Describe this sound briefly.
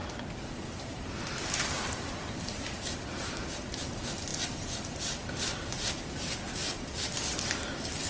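Hair dye being worked into hair with a plastic tint brush and gloved fingers.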